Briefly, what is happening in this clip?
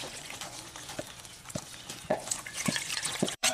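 Coconut milk dripping and splashing into a stainless steel bowl as grated coconut is squeezed by hand through a wire-mesh strainer, in irregular drips.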